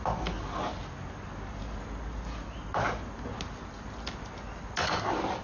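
Metal tongs clacking against a bowl while food is served out: a few sharp clacks spread out over the seconds, the last one doubled.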